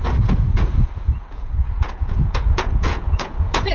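Footsteps clanging on aluminium bleacher seats as a runner climbs them, about three to four sharp strikes a second with a short pause, over a low rumble of wind on the microphone.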